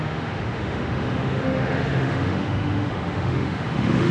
Cl., Bogotá, Colombia - Paisaje Urbano
Trafico de carros por una avenida principal, se logra escuchar el pasar de carros, motos y camiones, además de percibir los sonidos de frenos y pitos